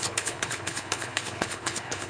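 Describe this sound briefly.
A deck of tarot cards being hand-shuffled overhand, the cards clicking and slapping against each other in quick, irregular ticks.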